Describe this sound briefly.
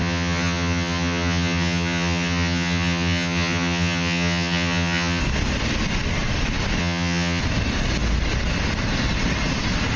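A high-speed BNSF intermodal freight train of semi-trailers on flatcars passes close by. Its steel wheels on the rails make a loud, steady rush and rumble.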